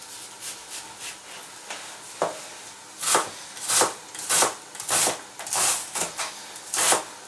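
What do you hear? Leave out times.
Kitchen knife cutting an onion on a plastic cutting board.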